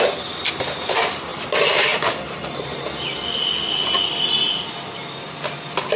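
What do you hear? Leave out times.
Clear plastic bottle being handled and knocked against a hard surface.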